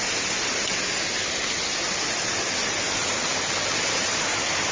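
Small waterfall splashing down over mossy rocks, a steady even rushing of water. A faint tick a little under a second in.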